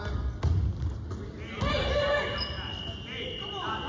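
Basketball bouncing on a hardwood gym floor, with short shouts from players and onlookers echoing in the large hall.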